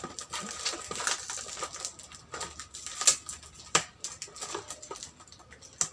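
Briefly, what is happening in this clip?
Clear plastic wrapping on a small cardboard retail box crinkling and tearing as it is pulled open by hand, a steady run of irregular crackles and small clicks.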